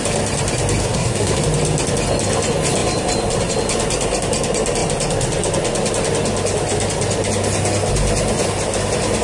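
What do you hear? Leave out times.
Commercial bowl dough mixer running steadily, its hook kneading a large batch of bread dough, with a fast, even mechanical ticking.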